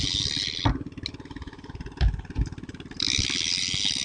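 A fishing boat's engine running steadily with an even low pulsing, joined twice by a higher rasping whirr from the fishing reel as the angler works a hooked mackerel, with a couple of short knocks in between.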